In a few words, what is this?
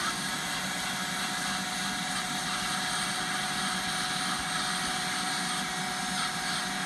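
shop vac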